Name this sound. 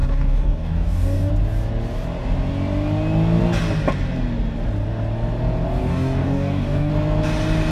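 car engine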